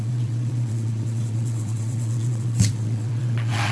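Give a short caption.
A rubber eraser rubbing on drawing paper in a few short, faint strokes, removing excess pencil construction lines, over a steady low hum.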